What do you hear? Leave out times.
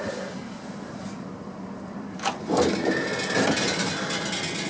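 Clicks and knocks from the motorhome cooker's oven door being opened.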